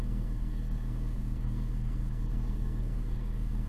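Steady low drone of a diesel multiple-unit train's engine idling, even and unchanging.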